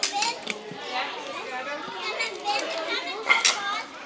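Young children's voices chattering and calling out outdoors, high-pitched and overlapping. A few short sharp knocks cut through, the loudest a little past three and a half seconds in.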